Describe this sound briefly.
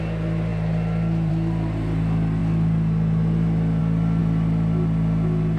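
Gehl 1620 mini skid steer's diesel engine running under work, its speed shifting several times.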